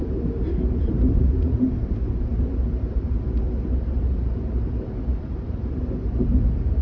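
Steady low rumble of a moving passenger train heard from inside the coach as it rolls along the rails close past a standing container train, with a few faint ticks.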